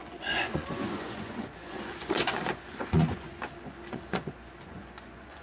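Cordless drill driving screws through an RV window's interior trim ring. The motor runs in short bursts among several sharp knocks and clicks, the loudest about two seconds in.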